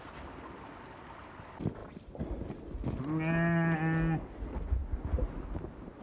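A sheep gives one long bleat at a steady pitch, about two and a half seconds in. Faint scattered crunches and clicks of footsteps on dry leaves and rock come before and after it.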